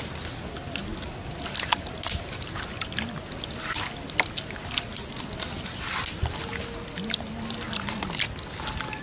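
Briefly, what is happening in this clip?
Raw chicken pieces being kneaded by hand with onion, turmeric and ginger, garlic and chilli paste in a steel bowl: faint wet squelching, with sharp clicks scattered through.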